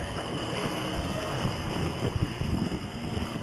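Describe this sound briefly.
Container truck driving, heard from inside the cab: steady engine, tyre and wind noise.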